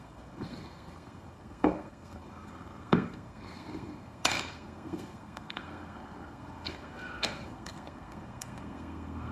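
Plastic pry tools clicking against the metal case of an Apple iPod Classic as it is prised open: three sharp clicks about two, three and four and a half seconds in, then a few fainter ticks.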